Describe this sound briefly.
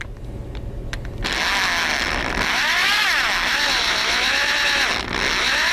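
Power drill running in bursts: a few short trigger pulls.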